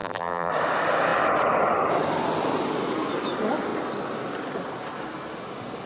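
Jet airliner passing, its engine roar swelling to a peak about one and a half seconds in and then slowly dying away.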